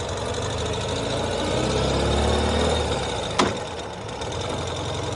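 Ural Gear Up sidecar motorcycle's air-cooled boxer twin engine running as the bike rides at low speed, the revs rising for about three seconds and then easing off. A single sharp click comes about three seconds in.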